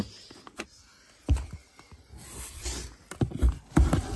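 Cardboard-wrapped fireworks batteries being shifted and lifted out of a cardboard shipping carton: dull knocks and scraping of cardboard on cardboard, with heavier thumps about one and a half seconds in and again near the end.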